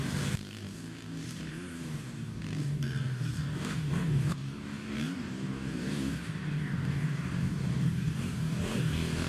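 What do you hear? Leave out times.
Several race quads (sport ATVs) on a dirt motocross track, their engines revving up and down in pitch as riders accelerate and let off through the corners. The loudness jumps abruptly several times as one pass gives way to another.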